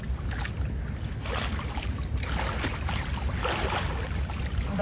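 Water sloshing and splashing irregularly as a fine-mesh drag net is hauled through shallow water by people wading, working it for shrimp.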